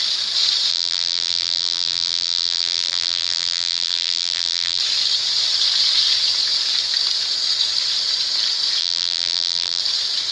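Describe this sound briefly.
Chicken pieces deep-frying in a steel pan of hot oil: a steady, loud sizzle with faint crackles of spattering oil.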